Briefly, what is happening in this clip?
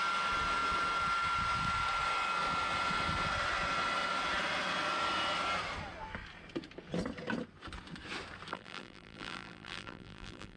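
Electric heat gun blowing steadily with a thin constant whine while it heats and softens a plastic milk jug for moulding.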